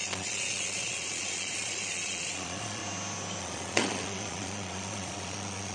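An aerosol spray can hissing as it is sprayed for about two and a half seconds, over a steady machine hum, then a single sharp click about three and a half seconds in.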